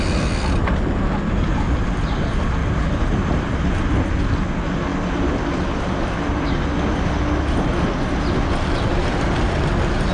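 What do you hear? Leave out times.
Steady rumble and rattle of riding over rough off-road ground, with scattered knocks.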